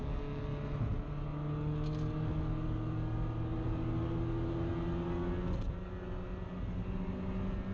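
Miata's four-cylinder engine heard from inside the cabin on track, pulling hard with its pitch climbing for several seconds, then dropping suddenly about five seconds in, as at a gear change or lift, before running on at a steadier pitch.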